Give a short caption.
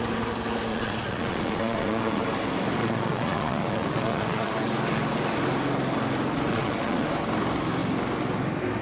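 Sea Lynx naval helicopter's rotors and twin turbines running steadily as it approaches and hovers over a frigate's flight deck to land.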